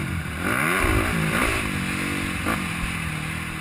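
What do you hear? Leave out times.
Suzuki dirt bike's engine revving hard and easing off again and again, its pitch climbing and dropping as it rides a motocross track. Sharp knocks and clatter come from the bumps along the way.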